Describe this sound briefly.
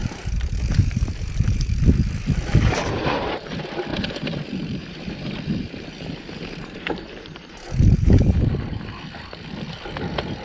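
Mountain bike being ridden along a dirt trail: tyres rolling over the ground and the bike rattling over bumps, with louder rumbling stretches a few times.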